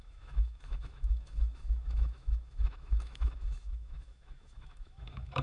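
Quick footsteps jolting a head-mounted camera: a dull thump about three times a second that eases off about three and a half seconds in, with brush rustling against clothing and gear near the end.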